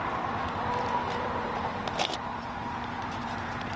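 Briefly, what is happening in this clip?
Plastic bags crinkling and packing foam rustling as battery packs are unwrapped by hand, with scattered sharp clicks, over a steady background hum.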